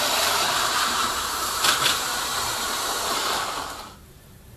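HO-scale slot car running laps on the plastic track, a steady whirring hiss from its small electric motor, with a brief click partway through. It runs down and stops about three quarters of the way in.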